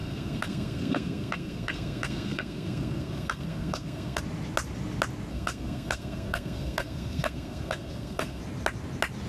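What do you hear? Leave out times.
Wooden stakes being driven into the ground with a wooden club.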